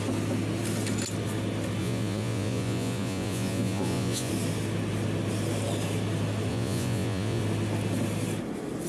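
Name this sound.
caliper spreader tool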